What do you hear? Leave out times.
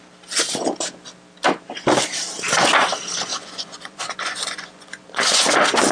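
Pages of a scrapbook paper pad being turned and smoothed by hand: irregular short paper rustles and swishes.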